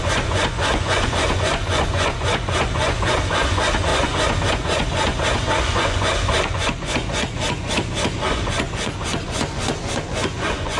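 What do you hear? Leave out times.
Power hammer pounding a red-hot blank of thick car spring steel in a rapid, even run of blows, drawing it out into a cleaver, over a steady low hum.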